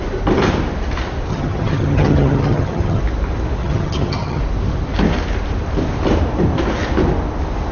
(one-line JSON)
{"title": "Rue Sleidan, Strasbourg, Frankreich - evening, before new years eve", "date": "2019-12-30 19:30:00", "description": "sound recording from the balcony on the second floor. evening, before new year's eve, a few bangs, some traffic, car doors, pedestrians, bells. zoom h6", "latitude": "48.59", "longitude": "7.77", "altitude": "146", "timezone": "Europe/Paris"}